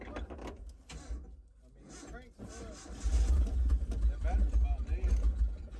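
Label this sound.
truck engine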